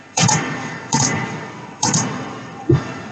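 Computer mouse clicking: a handful of sharp clicks under a second apart, most in quick pairs.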